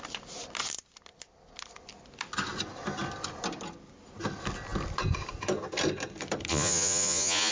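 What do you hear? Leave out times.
Bosch cordless drill/driver running in short runs as it drives machine screws into nuts on a sheet-metal panel.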